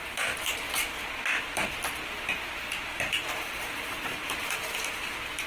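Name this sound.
machete on wood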